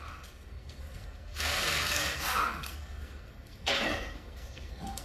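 Two short hissing bursts of compressed air from the tyre shop's air line: the first, the loudest, about a second long starting near one and a half seconds in, a shorter one about three and a half seconds in.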